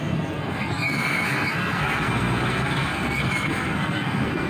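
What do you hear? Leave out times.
Congested road traffic of cars, motorcycles, auto-rickshaws and trucks.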